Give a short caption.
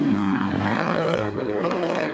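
Off-road race buggy's engine revving hard over and over, its pitch climbing and dropping repeatedly as it powers up a steep dirt hill climb. There are a few short bursts of noise along the way.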